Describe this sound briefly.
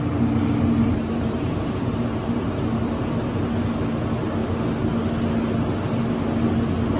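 Steady drone of running machinery: fan noise with a low electrical hum in two tones.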